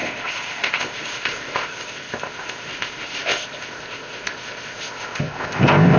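Disposable exam glove being pulled onto a hand: faint rustling and small snaps. About five seconds in, a cabinet drawer is pulled open, the loudest sound.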